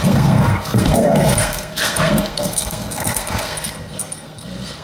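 Goldendoodle mother and puppy growling in play, two loud growly bursts in the first second and a half, then quieter grumbling with a few knocks.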